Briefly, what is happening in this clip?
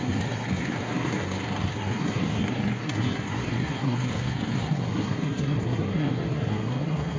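GAZ A64R42 minibus engine idling steadily while standing at the stop with its door open, a low, even rumble.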